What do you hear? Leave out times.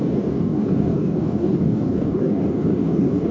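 Jet airliner's engines at takeoff thrust during the takeoff roll, heard inside the cabin over the wing: a steady, loud rumbling noise.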